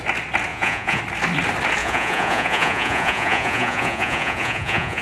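An audience in a lecture hall applauding, starting at once and tailing off near the end.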